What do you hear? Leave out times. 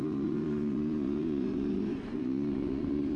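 Motorcycle engines under way.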